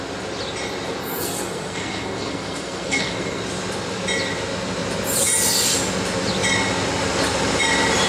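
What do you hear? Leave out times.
Amtrak GE Genesis P42DC diesel locomotive pulling a passenger train into a station at low speed, growing steadily louder as it nears.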